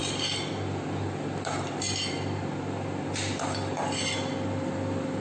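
Metal spoons and forks clinking against plates, about ten light clinks scattered through, over a steady low hum.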